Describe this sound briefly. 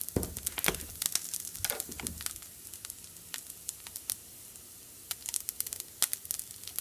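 Rice and shredded pork frying in a nonstick pan: a steady sizzle, with chopsticks and a spatula stirring and scraping the pan in frequent clicks and taps.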